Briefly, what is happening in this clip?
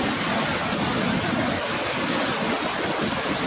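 Pailón del Diablo waterfall heard close up: a steady, unbroken rush of heavy falling water and spray.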